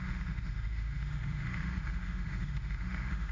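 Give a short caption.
Steady rumble of wind buffeting a sled-mounted camera, with the Hammerhead sled sliding and scraping over packed snow.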